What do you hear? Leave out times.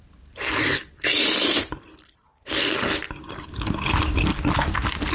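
Close-miked eating of spicy hot pot soup with noodles: wet slurping from a wooden spoon and chewing.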